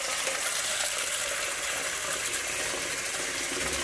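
Tap water pouring in a steady stream into a metal boiling vessel, splashing into the shallow water already in the bottom.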